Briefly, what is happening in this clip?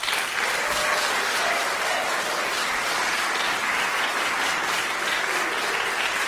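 Audience applauding.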